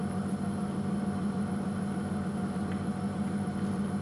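Steady hiss and low hum of a gas stove burner under a pan of fettuccine in cream sauce that is just starting to boil, with a faint tick or two.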